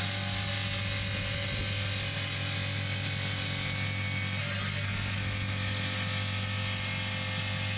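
Wet stone-cutting saw running with a steady motor hum as its circular blade grinds through a rock nodule held against it, cutting into ammonite-bearing stone.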